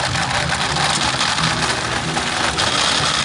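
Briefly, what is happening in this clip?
Pedal-powered blender built onto an old exercise bike, its blade churning and crushing fruit in a glass jar as the rider pedals.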